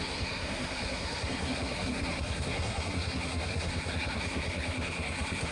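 FDM 3D printer printing a PLA ring: its stepper motors hum with a fast, even pulsing as the print head traces the circle, over the steady whir of the cooling fans. The pulsing grows louder about a second in.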